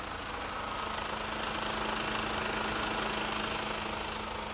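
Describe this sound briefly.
Mercedes Actros 2445's diesel engine idling steadily, a 12.8-litre straight-six.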